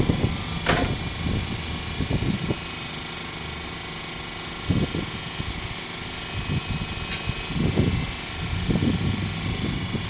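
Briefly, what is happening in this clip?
Metal clanking and knocking on a steel workbench as the stator is worked out of a cut-open scroll compressor shell.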